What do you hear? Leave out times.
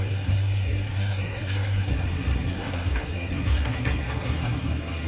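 Steady low rumble and hum.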